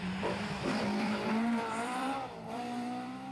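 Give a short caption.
Rally car engine driven hard through corners, the revs climbing and dropping several times as it accelerates and shifts, with tyre noise mixed in.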